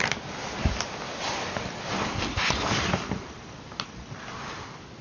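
Rustling and scuffing close to the microphone, busiest during the first three seconds, with a single sharp click about four seconds in before it quietens.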